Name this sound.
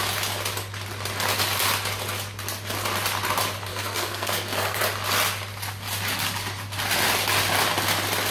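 parchment paper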